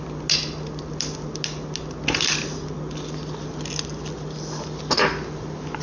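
Sharp little clicks and taps of small tools and plastic camera parts being handled during disassembly of a Sony compact camera, scattered irregularly with a quick run of clicks about two seconds in and a brief scrape about four and a half seconds in, over a faint steady hum.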